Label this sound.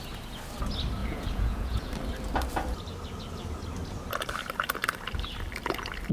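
birds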